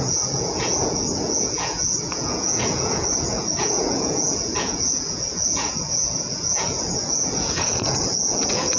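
Thick mutton curry frying in an open aluminium pressure cooker: a faint sizzle with a spatula scraping and stirring through it. Over it, a steady high-pitched chirping repeats about once a second.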